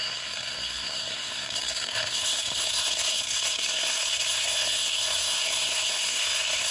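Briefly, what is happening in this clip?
Angle grinder with a thin cut-off wheel grinding a keyway slot into a 3/4-inch steel rod clamped in a vise.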